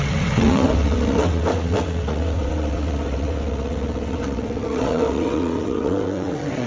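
Ducati Desmosedici MotoGP bike's V4 engine running loud with rev blips, the revs rising about half a second in. The sound cuts off abruptly near the end.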